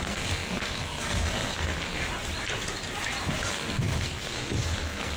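Scattered light clinks and taps of steel plates as children eat rice with their fingers, with one louder low thump about four seconds in.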